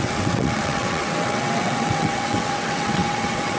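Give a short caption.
Distant jet engine whine holding a steady pitch over a low rumble.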